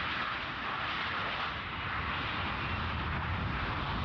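Pratt & Whitney F117 turbofan engines of a Boeing C-17 Globemaster III running on the ground as the aircraft rolls along a dirt strip: a steady jet rush, with a deep rumble that grows stronger in the second half.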